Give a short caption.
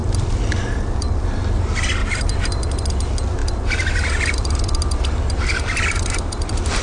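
Spinning reel on an ice rod being worked against a heavy fish, with fine irregular ticking over a steady low wind rumble on the microphone.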